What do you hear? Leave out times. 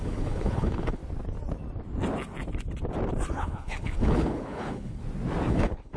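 Slingshot reverse-bungee ride capsule launched.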